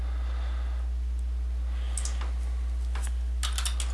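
Typing on a computer keyboard: scattered key clicks starting about two seconds in, turning into a quick run of keystrokes near the end.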